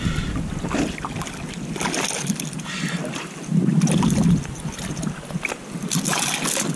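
A hooked sea bass splashing and thrashing at the water's surface as it is drawn in and grabbed by hand, with a few short splashes, the loudest a little over five and a half seconds in. Wind buffets the microphone throughout, hardest about three and a half seconds in.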